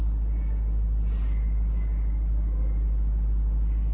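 A steady low rumble with a faint hum over it, unchanging throughout. A faint soft hiss can be heard about a second in.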